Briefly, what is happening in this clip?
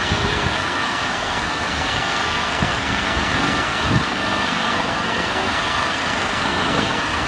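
Diesel engine of a backhoe loader running steadily at a roadworks site, a constant engine hum, with a few brief low thumps.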